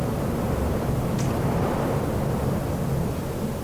Lihuania, Utena, storm behind the balcony window
night. I awoke. there was snowy storm outside